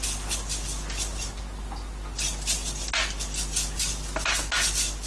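Sharp clicks and taps from seasoning containers being handled over a tray of lamb. They come in a few short clusters, with the loudest single click a little past two and a half seconds in.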